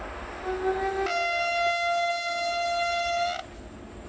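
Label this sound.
freight train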